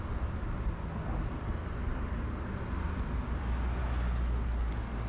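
Steady low rumble of road traffic, with no single distinct event standing out.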